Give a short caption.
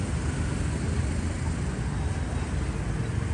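Street traffic noise: a steady low rumble of engines and passing vehicles.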